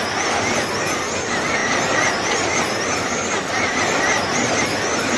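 Wing-class slot cars lapping a large multi-lane track. Their small electric motors whine high, the pitch rising and falling over and over through the laps, over a steady rush of running noise.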